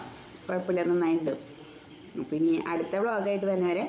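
A woman talking in short phrases with brief pauses between them.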